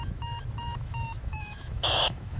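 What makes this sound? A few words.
variometer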